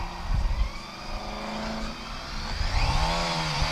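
BMW K1600GT's inline-six engine running at low speed through a roundabout turn. Its note rises and falls in pitch near the end as the throttle is opened and eased.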